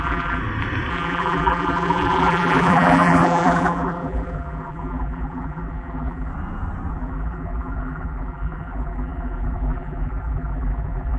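A road vehicle passes close by, its tyres hissing on the wet road, swelling to a peak about three seconds in with a falling sweep in pitch, then dropping off quickly. Afterwards a steady low rumble remains, with a faint beep repeating a little faster than once a second.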